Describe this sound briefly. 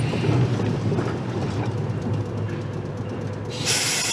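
Vintage streetcar No. 6119 rolling slowly on its rails, with a low rumble of wheels and track, a few knocks and brief wheel squeal.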